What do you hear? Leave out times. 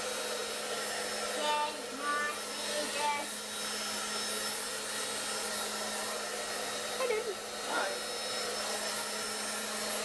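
Hand-held hair dryer running steadily on its high setting: a constant rush of blown air with a steady low hum under it.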